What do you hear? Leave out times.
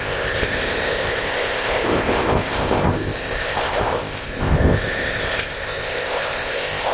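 RC car's motor whining from onboard, its pitch rising again and again as it speeds up, over a steady rattle and rumble of the small wheels and chassis running on rough, cracked paving.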